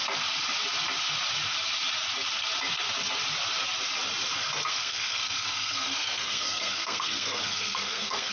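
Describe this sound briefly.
Chopped onion and garlic sizzling in hot oil with cumin and mustard seeds, being sautéed until they turn reddish. A metal spatula scrapes and clicks against the pan as it stirs.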